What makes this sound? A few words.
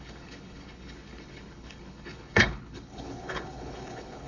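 cookware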